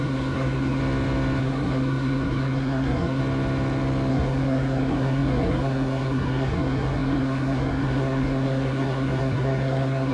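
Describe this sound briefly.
Steady jet-engine drone of a Boeing 757-200 heard inside the passenger cabin in flight.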